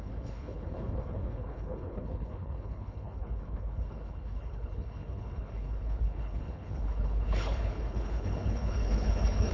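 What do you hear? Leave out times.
Diesel-hauled freight train led by a Union Pacific locomotive approaching and running past under a highway overpass.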